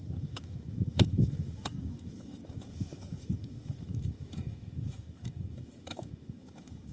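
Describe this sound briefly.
Digging in dry, stony soil: a short-handled metal shovel scraping and scooping earth out of a pit, with several sharp knocks of metal against stone.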